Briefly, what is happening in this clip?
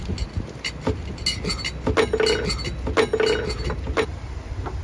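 Wind rumbling on the microphone.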